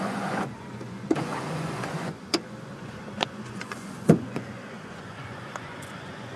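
Power sunroof motor of a 2013 Toyota Corolla S running steadily as the sunroof tilts, stopping a little over two seconds in. A few sharp clicks and knocks follow, the loudest about four seconds in.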